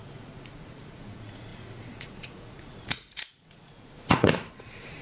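Vise-Grip self-adjusting wire stripper gripping and stripping the insulation off a thin wire. A few light ticks come first, then from about three seconds in, two pairs of sharp snaps about a second apart as the jaws clamp and spring back.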